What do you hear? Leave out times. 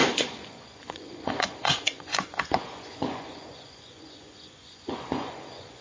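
CZ455 Varmint .22 rimfire rifle firing RWS R50 ammunition from the bench.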